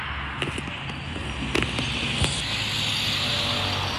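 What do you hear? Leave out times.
Garbage truck's diesel engine running a few houses away, a steady low rumble.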